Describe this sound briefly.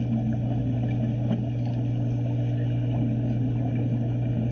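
Steady, muffled low rumble with a strong low hum, heard underwater while a wet stick-welding arc is burning.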